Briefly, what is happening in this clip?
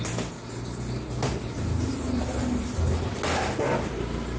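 A long cardboard mattress box being handled and opened by hand: rustling and scraping of cardboard, with a few sharp knocks.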